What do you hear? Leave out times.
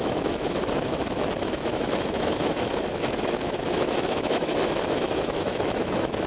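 Honda CBR600F3 inline-four motorcycle engine running at road speed under a steady rush of wind on the microphone, the engine note wavering slightly.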